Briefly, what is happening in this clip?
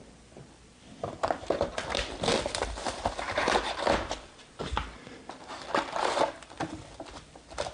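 Foil wrappers of 2020 Panini Select baseball card packs crinkling in irregular bursts, with short quiet gaps, as the packs are handled and stacked on a table.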